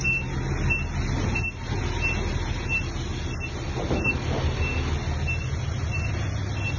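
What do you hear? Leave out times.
Heavy diesel earthmoving machinery working, the engine running steadily under load.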